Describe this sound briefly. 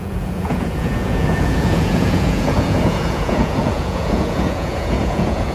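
A Mugunghwa-ho passenger train passing close by, its wheels clattering over the rails.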